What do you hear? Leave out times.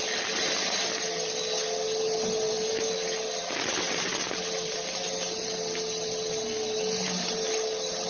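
Upright bagless vacuum cleaner running over carpet.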